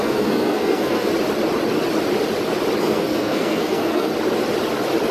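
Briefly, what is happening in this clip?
Steady, loud hum and rush of air from a standing R188 subway train's air-conditioning and onboard equipment, with the doors open, echoing in the underground station.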